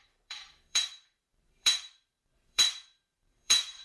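Hammer striking a second hammer held against the rear of a small-block Chevy crankshaft: two light taps, then four sharp, ringing metal-on-metal blows about a second apart. The blows jog the crank to bring the thrust bearing halves flush.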